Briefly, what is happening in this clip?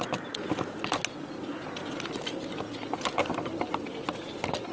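Many racing pigeons crated in a transporter, a steady din of cooing with irregular sharp clicks and knocks from birds and crate parts, in loose clusters.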